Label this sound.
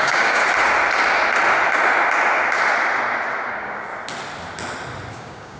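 table tennis ball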